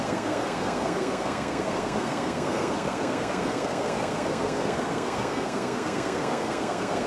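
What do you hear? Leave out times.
A small waterfall cascading over rocks, with its water rushing steadily and without a break.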